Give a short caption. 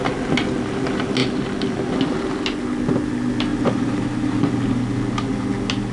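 Hornby K1 OO-gauge model steam locomotive and its coaches running on the layout.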